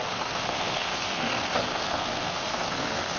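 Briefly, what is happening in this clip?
Small mountain stream running over stones.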